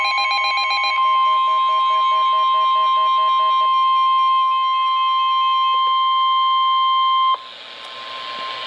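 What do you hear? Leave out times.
Midland weather alert radio sounding a NOAA Weather Radio alert. Two short buzzy data bursts of the SAME header come first.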